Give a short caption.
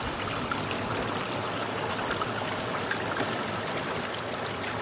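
Mountain creek water rushing steadily over rocks.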